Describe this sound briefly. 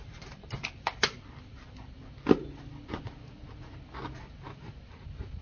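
A utility knife cutting through the wall of a thin plastic bucket, making irregular sharp clicks and snaps with some scraping, as well as knocks from handling the bucket. A few of the snaps are much louder than the rest.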